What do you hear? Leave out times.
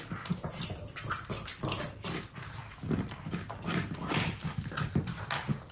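A pug and a Pekingese-type dog eating dry kibble from bowls: faint, irregular crunching and clicking.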